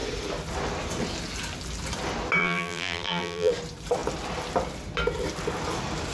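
A metal utensil stirring cheese curds in an enameled cast-iron Dutch oven, with a faint steady sizzle of curds melting in butter. In the middle of the stirring, the utensil knocks against the pot about seven times, each clink ringing briefly.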